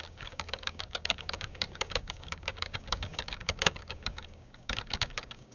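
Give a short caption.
Fast typing on an ASUS laptop keyboard: a quick, irregular run of key clicks.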